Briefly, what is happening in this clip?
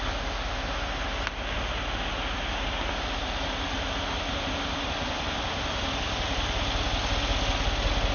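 Brabus-tuned Mercedes G63's twin-turbo V8 idling steadily.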